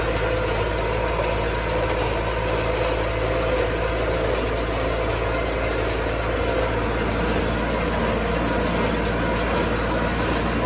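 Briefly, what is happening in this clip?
Massey Ferguson tractor engine running steadily, pulling a working small square baler with a bale thrower, at a constant loud drone.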